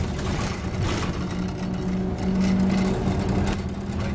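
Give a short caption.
Scania OmniCity double-decker bus running along the road, heard from inside the passenger saloon.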